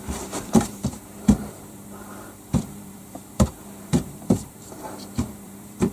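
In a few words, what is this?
cardboard box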